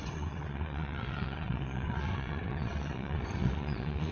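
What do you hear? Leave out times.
Diesel locomotive of a passenger train approaching: a low engine rumble growing steadily louder as it nears. Birds call over it.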